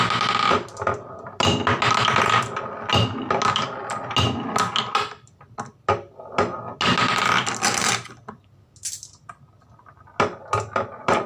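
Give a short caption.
Marbles rolling down a wooden marble run and clattering into a wooden catch tray, in bursts of clicks and rattling with short quiet gaps between runs.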